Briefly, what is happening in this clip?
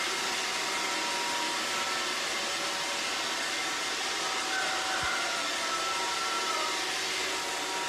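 iRobot Roomba robot vacuum running across a tiled floor. Its vacuum and brush motors make a steady whirring hum with a few thin whining tones.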